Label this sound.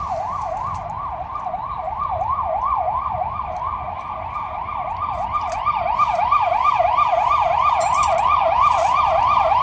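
siren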